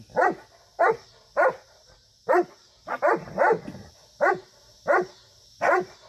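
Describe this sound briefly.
Newfoundland dogs at play, one barking over and over.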